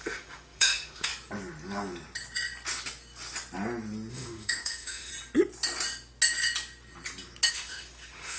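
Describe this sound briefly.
Fork clinking and scraping against a plate while someone eats, in frequent sharp clicks. A few short, wavering wordless vocal sounds come in between.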